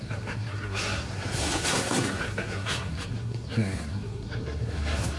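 A man panting heavily in ragged breaths over a low steady hum.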